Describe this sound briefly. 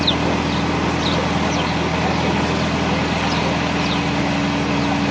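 A narrowboat's engine running steadily while under way, an even low drone.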